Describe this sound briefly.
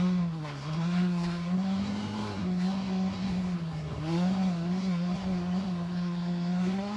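Racing car's engine heard from inside the cabin under hard driving, the revs climbing and dropping repeatedly through corners and gear changes, with tyre and loose-surface noise and scattered small knocks under it.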